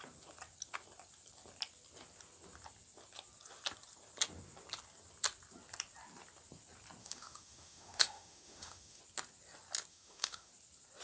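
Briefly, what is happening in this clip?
Close-miked eating: a man chewing steamed momos dipped in chilli chutney, with frequent, irregular sharp mouth clicks and smacks.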